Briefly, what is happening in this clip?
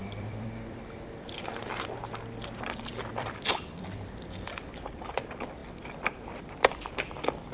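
Close-miked crunching and chewing of crisp-fried birria tacos: repeated sharp crackling bites between stretches of quieter chewing.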